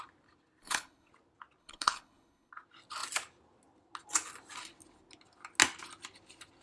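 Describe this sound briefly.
White cardboard and paper packaging handled while a box is opened: scattered short rustles, taps and clicks.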